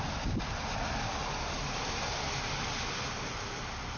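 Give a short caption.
A red SUV driving slowly through shallow floodwater.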